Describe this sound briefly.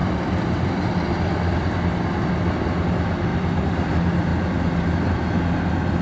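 Kubota DC-105X tracked combine harvester running steadily while cutting rice, a loud, even engine hum that eases slightly as the machine moves off.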